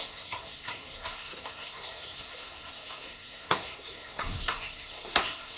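Soapy sponge scrubbing a ceramic toilet seat and bowl rim: wet rubbing strokes. A few sharp knocks in the second half, one with a low thud, as the seat and hands bump against the porcelain.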